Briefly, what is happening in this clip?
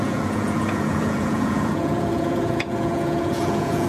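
Hydraulic press forming a steel blank into a tractor wheel disc: a steady mechanical whine whose pitch steps up and down as the ram presses, with a few sharp metal clicks.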